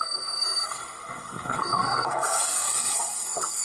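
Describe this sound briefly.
Scuba regulator breathing heard underwater.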